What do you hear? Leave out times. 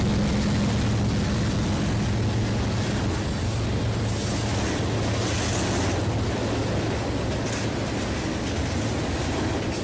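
BNSF manifest freight train rolling past close by, mostly tank cars, with a steady loud rumble and rattle of wheels on the rails.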